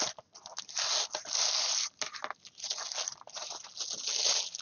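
Paper rustling and crinkling in uneven bursts as it is handled and unfolded, loudest about a second in.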